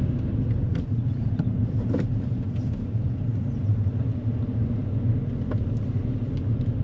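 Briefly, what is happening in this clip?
Car cabin noise while driving.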